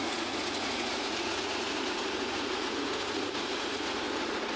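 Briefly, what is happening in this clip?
Wheat thresher running steadily under load, a loud, even mechanical rushing noise from its drum and fan.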